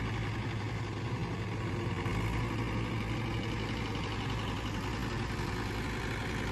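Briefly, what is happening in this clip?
Diesel tractor engines running hard while one tractor tows another heavily loaded one by rope.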